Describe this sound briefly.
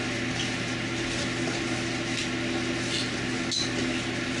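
Steady low electrical hum with scattered light clicks and clinks of small hard objects being handled.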